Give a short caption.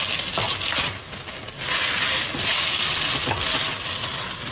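Black slotted spatula stirring and tossing chicken and bell pepper strips in a nonstick kadai over a high gas flame: faint, irregular swishing strokes and light clicks against the pan, with a soft sizzle of the stir-fry underneath.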